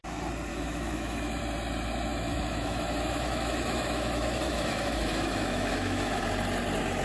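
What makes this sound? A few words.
tractor engine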